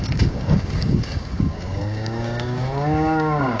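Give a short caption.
Heifers mooing.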